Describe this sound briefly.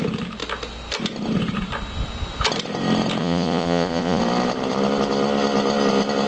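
Zenoah G230RC two-stroke race engine on a Go-Ped being started.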